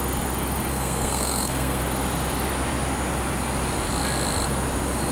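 Lakeside ambience: a steady low wind rumble under a faint, high, steady insect buzz, with a single bird call near the end.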